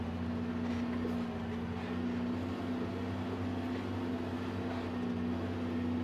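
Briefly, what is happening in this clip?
Cat 735 articulated dump truck's diesel engine running steadily, heard from inside the cab as the truck drives down a steep dirt ramp.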